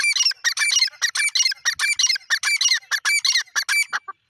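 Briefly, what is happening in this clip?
Grey francolin calling: a few separate high-pitched calls.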